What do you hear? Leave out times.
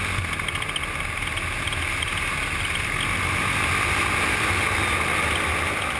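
Paramotor engine and propeller running steadily in flight, with wind rushing over the microphone.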